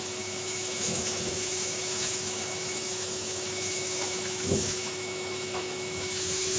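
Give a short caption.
Numatic Henry cylinder vacuum cleaner running steadily with a constant motor whine while its floor tool is pushed back and forth over carpet, sucking up clumps of dirt and fluff in repeated swells of hissing.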